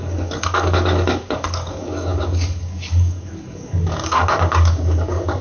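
Sharpie marker drawing on paper: scratchy strokes coming in bursts, the longest about a second in and again around four seconds in, over a steady low hum.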